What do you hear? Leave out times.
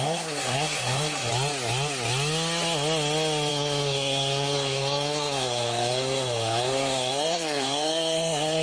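Large professional chainsaw cutting trembesi (rain tree) wood, its engine running hard with the pitch wavering under load.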